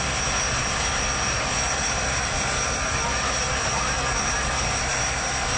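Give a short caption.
Class QJ steam locomotives standing in a depot.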